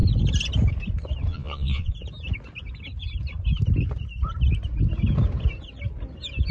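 A brood of young chicks peeping continuously, many short high chirps overlapping, with hens among them, over bursts of low rumble.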